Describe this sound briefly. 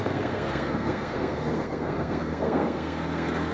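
ATV engine running at a steady riding speed.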